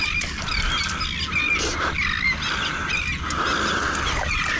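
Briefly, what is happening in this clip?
Many birds calling over and over with short, quick calls, over a steady low rumble, with a few sharp clicks.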